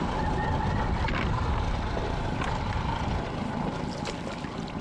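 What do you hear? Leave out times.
Outboard motor of a fishing boat running steadily under way, a dense low rumble, with a few short sharp knocks.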